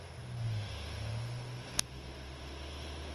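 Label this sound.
car engine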